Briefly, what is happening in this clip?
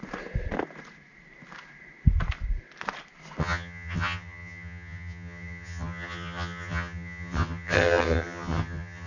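Footsteps on dirt and gravel, with plastic tarp sheeting rustling and crinkling as it brushes past, over a faint steady high tone.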